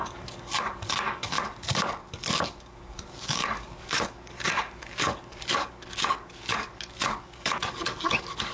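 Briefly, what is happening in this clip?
Chef's knife chopping vegetables (onion, green onion, cabbage) on a wooden cutting board.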